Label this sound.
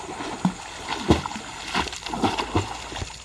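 water splashing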